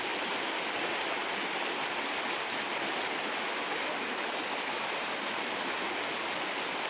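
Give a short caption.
Water rushing steadily down the stepped pools of a fish ladder, a loud, even flow.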